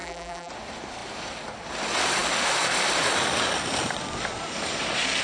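Skis carving across snow as a racer passes close by: a rising hiss of ski edges that peaks about two and a half seconds in and swells again near the end.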